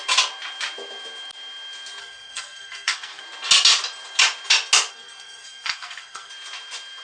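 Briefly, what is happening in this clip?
Wooden parts of a knock-down shelving stand being handled and fitted together by hand: irregular sharp knocks and clacks of wood on wood.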